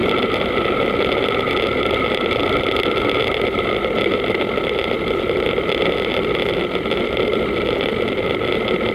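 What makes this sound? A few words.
boat engine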